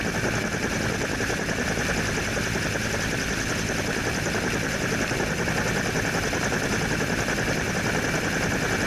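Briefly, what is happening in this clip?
Helicopter in flight, heard from on board: rotor blades chopping in a rapid, continuous pulse over the engine, with a steady high whine.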